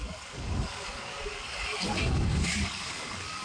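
A car driving along a road, heard from inside: road and engine rumble that swells louder between one and a half and two and a half seconds in.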